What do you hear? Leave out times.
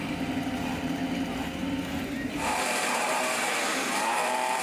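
Several mini GP pocket bikes' small engines running.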